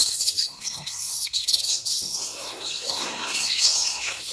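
Rhesus macaque troop feeding together, many monkeys giving short squeaky chirps and coos that overlap one another, over a steady high hiss. A sharp knock sounds right at the start.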